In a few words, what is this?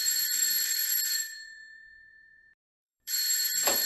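doorbell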